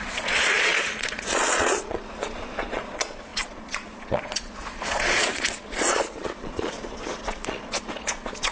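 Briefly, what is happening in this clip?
Close-miked eating of lettuce wraps: crisp crunches as fresh lettuce leaves are bitten, among many small wet chewing clicks. A steady low hum lies underneath.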